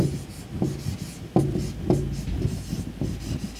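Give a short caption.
Marker pen writing on a whiteboard: a run of short, faint strokes as a word is written out letter by letter.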